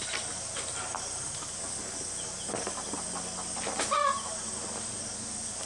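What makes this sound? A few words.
chicken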